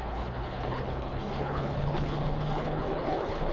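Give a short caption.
Diesel engine and running noise of a London double-decker bus heard from inside the upper deck as it pulls away from a stop.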